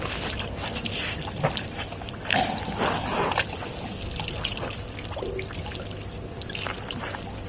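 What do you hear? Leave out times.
African elephants drinking at a waterhole: irregular splashing and trickling of water from their trunks.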